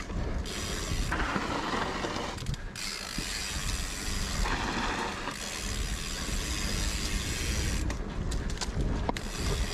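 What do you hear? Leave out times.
Mountain bike descending rough forest singletrack: the rear hub's freewheel ratchet buzzing as it coasts, over a constant rattle of the bike bouncing across roots and bumps.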